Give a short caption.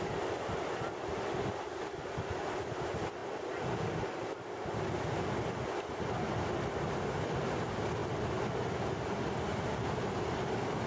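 Niagara River whitewater rapids churning through the gorge.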